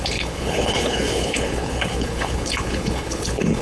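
A person chewing soft, very chewy black licorice candy close to the microphone: faint wet smacks and small clicks of a mouth working at candy that sticks to the teeth.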